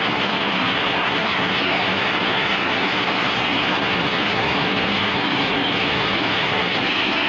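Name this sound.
sea waves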